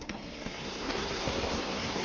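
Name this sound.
hail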